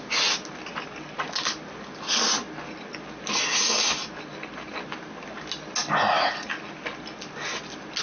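A man slurping stir-fried curry ramen noodles off chopsticks: about four short, noisy sucking slurps, the longest about three seconds in.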